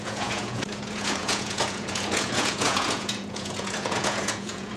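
Aluminum foil crinkling and crackling as it is peeled off a foil pan and crumpled in the hands, a quick irregular run of crackles.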